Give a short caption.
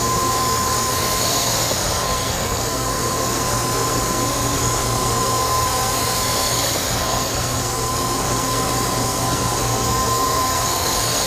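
Steady drone of running machine-shop machinery: a constant high whine over a broad hiss.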